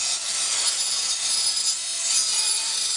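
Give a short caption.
A stationary woodworking machine, a jointer, runs with a steady motor whine and cuts softwood boards.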